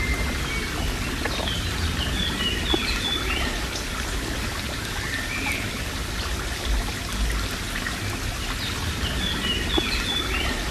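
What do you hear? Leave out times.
Outdoor ambience.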